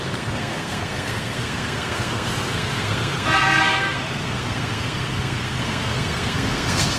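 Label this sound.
street traffic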